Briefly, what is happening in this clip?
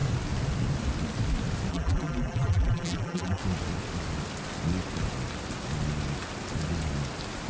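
Steady rain falling.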